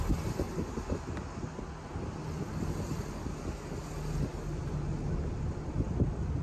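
Car driving along a street: steady low road and engine rumble, with wind buffeting the microphone in low thumps, strongest near the start and again near the end.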